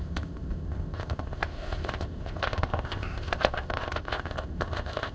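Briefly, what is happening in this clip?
Clear plastic blister tray clicking and crackling as hands press a small toy trumpet and other figure accessories into its moulded slots, many irregular sharp clicks over a steady low hum.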